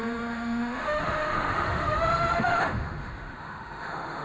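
Brushless electric motor of a radio-controlled jet ski (3660-size 3180kv water-cooled inrunner driving a KMB Jet 28 water-jet pump) whining, its pitch climbing as the throttle opens from about a second in, then cutting off sharply before the halfway point and settling to a lower, quieter tone. The rush of water spray sits underneath.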